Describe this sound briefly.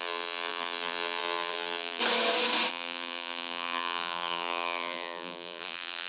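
Upright bagless vacuum cleaner running over carpet.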